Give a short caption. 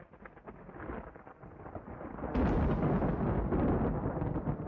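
A dense noise with many small crackles.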